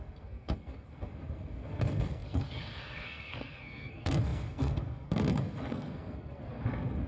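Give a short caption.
Aerial fireworks shells bursting.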